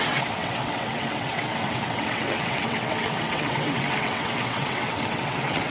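A saucepan of liquid heating on a lit gas burner: a steady hissing, rushing noise of the flame and the simmering liquid, whose higher part eases a little about half a second in.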